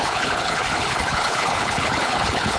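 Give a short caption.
MAN TGA truck's common-rail diesel engine idling steadily and smoothly, just after a new fuel metering unit and fuel filters were fitted to cure an EDC 03779 loss-of-power fault.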